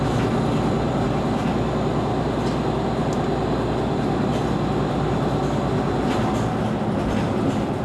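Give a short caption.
Mercedes-Benz Citaro C2 city bus's rear-mounted engine idling while the bus stands still: a steady low rumble that holds at one level throughout.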